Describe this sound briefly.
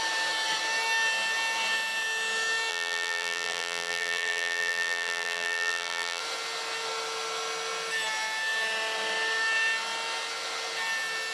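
DeWalt DWP611 compact router starting with a quick rising whine and running at high speed, its bit plunging into and cutting a round hole in a wooden board.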